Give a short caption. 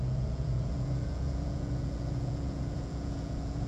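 Case TV380 compact track loader's four-cylinder turbo diesel running, its note shifting as the hydraulics raise, tilt and lower the bucket.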